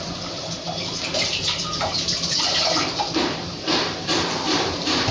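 Fried rice cooking in a steel pan over a gas flame: a steady sizzle that grows louder about halfway, with a run of short sharp crackles.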